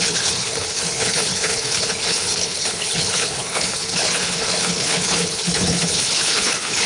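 Tap water running and splashing through a stainless mesh strainer of crawfish as they are rinsed by hand, with light knocks and rustles of shells that get busier and a little louder near the end as the strainer is moved.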